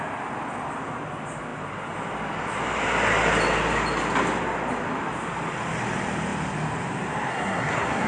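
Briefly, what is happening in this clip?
Road traffic passing.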